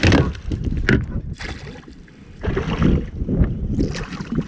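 Splashing and knocking at the side of a kayak while a hooked largemouth bass is played close to the boat. It comes as a few sharp splashes and bumps in the first second or so, then a rougher stretch of water noise.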